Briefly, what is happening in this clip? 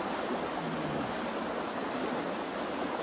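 Mountain stream running: a steady, even rush of flowing water.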